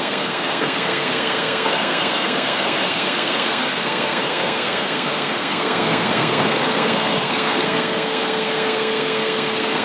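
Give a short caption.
Steady, loud hiss of factory machinery from powered roller conveyors and a turntable pallet stretch-wrapper, with a faint motor whine coming and going.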